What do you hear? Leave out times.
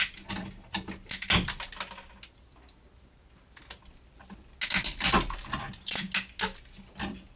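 Walnut shells cracking and crunching between the jaws of a bench vise as it is screwed shut: groups of sharp snaps and crackles with short gaps between them, opening with a single sharp click.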